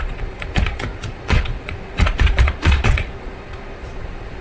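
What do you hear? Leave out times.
Typing on a computer keyboard.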